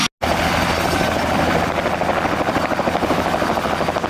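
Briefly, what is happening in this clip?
Light turbine helicopters running close by with their rotors turning, a steady engine whine over the rotor noise.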